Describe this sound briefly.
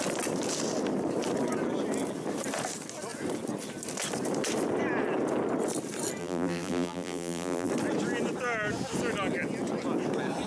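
Sword blows in armoured combat.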